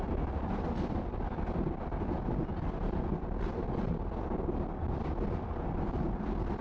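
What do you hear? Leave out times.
Passenger train running along the track, heard from an open coach window: a steady rumble and rush with wind buffeting the microphone, and occasional sharp clacks.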